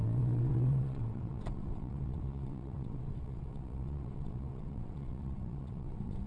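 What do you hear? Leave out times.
Toyota Corolla T Sport Compressor's supercharged four-cylinder engine heard from inside the cabin while driving.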